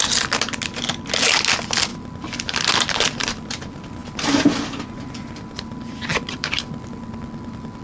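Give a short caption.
A Pokémon booster pack's foil wrapper being torn open and crinkled, with the cards pulled out.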